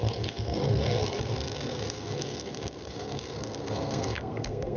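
Stick-welding arc of an E309L-16 stainless electrode crackling steadily as it lays a root bead in a carbon-steel-to-stainless T-joint, the rod burned down almost to its end. A few sharper snaps come about four seconds in.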